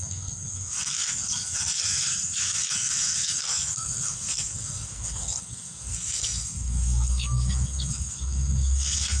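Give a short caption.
Dry rice stalks being cut with a hand sickle and gathered: irregular crackling and rustling of straw, stroke after stroke.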